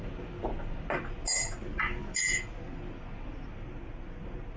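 A spoon clinking against a ceramic mug four or five times, starting about a second in, the louder strikes ringing briefly.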